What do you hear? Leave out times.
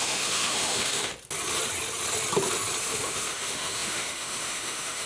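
Old hand-cranked ice shaving machine grinding a block of ice: a loud, steady rasping scrape from the blade as the flywheel is turned.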